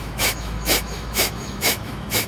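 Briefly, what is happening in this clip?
A man's Kapalabhati breathing.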